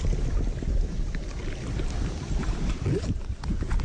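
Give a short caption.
Wind and handling noise buffeting a body-worn camera's microphone, with the angler's sleeve rubbing across it and scattered knocks and clicks.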